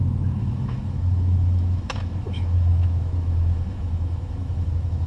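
A steady low rumble that swells and dips, with three faint small clicks as plastic pin-header connectors are handled and pressed into a circuit board.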